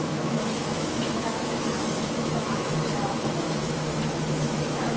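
Food sizzling steadily on a Stone-Ware electric grill plate, over the constant hum of a fan.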